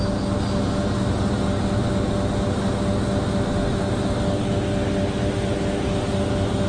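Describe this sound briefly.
John Deere combine running at working speed while its unloading auger pours kidney beans into a grain trailer: a loud, steady machine drone with a constant hum and a wide hiss over it.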